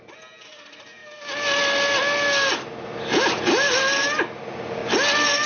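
Cordless narrow belt file sander run in three short bursts of about a second each, grinding the edge of a drilled-out hole in sheet steel to enlarge it. The motor's whine sags in pitch and recovers as the belt bites into the metal, under a hiss of grinding.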